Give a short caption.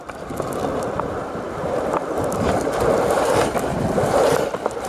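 Skateboard wheels rolling on a concrete sidewalk: a continuous rolling rumble with frequent sharp clicks as the wheels cross cracks and joints in the pavement.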